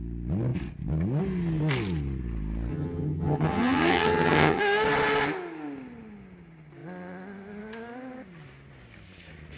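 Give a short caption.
A combustion engine revved hard several times, its pitch sweeping up and falling back with lower running between.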